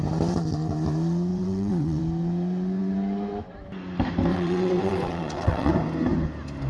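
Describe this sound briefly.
Rally car engine revving hard.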